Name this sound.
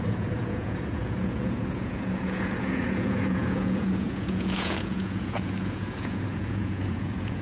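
traffic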